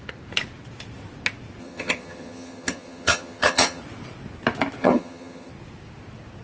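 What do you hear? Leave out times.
Scattered light clicks and taps of small plastic craft supplies being handled on a tabletop, about a dozen at uneven spacing.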